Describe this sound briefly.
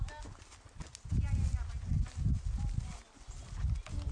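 A paint horse walking at a slow walk with a child on its back, its hooves falling softly on grass.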